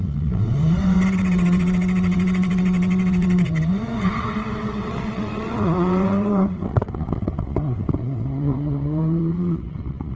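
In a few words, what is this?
car engine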